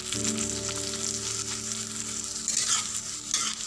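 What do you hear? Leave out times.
Soaked basmati rice sizzling as it fries in ghee in a brass kadhai over a low flame, stirred with a metal spatula.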